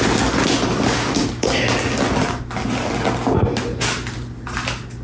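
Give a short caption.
Rustling and crinkling of the clear plastic film covering a rolled diamond-painting canvas as hands slide and press over it, with a few light taps.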